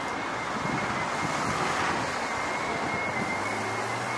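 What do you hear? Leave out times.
Steady road traffic noise from cars passing on a wide city street, with a thin, steady high-pitched tone underneath.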